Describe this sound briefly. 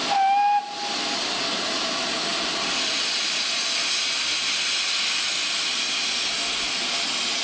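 Steam hissing steadily and loudly from GWR Saint 4-6-0 No. 2999 'Lady of Legend' as it stands in steam.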